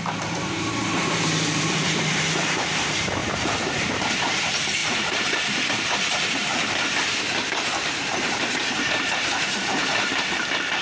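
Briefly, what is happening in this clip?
ZCU-20 diesel-electric locomotive approaching.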